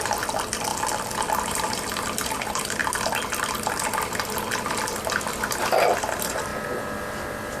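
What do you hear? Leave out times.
Keurig K55 coffee brewer dispensing hot water into a ceramic mug: a faint thin stream pouring and splashing.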